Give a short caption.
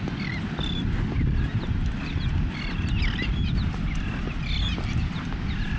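Footsteps crunching along a sandy beach path, with wind rumbling on the microphone, and faint scattered high chirps over it.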